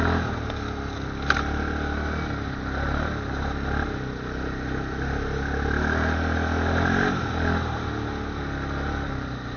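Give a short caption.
ATV engine running under way.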